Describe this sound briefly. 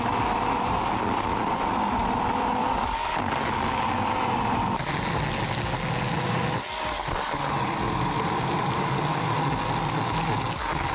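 Parkside 20 V battery-powered chainsaw running under load while cutting wood. Its electric motor and chain give a continuous high whine whose pitch wavers slightly as the chain bites, with a few brief dips.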